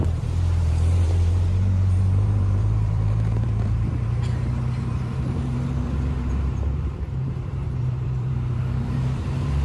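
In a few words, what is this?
bus engine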